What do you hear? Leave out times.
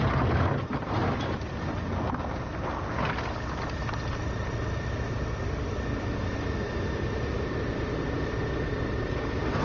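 Diesel engines of a Takeuchi excavator and a dump truck running, with a steady high whine, as the excavator loads riprap and mud into the truck's steel bed.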